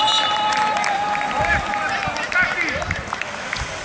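Football players shouting and cheering at the end of a penalty shootout, with one long drawn-out yell over other voices that fades about two seconds in. Several dull thumps follow in the second half.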